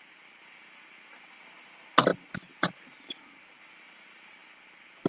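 Sharp clicks of a computer mouse and keyboard over faint steady hiss. Four come close together a little over two seconds in, and one more comes near the end.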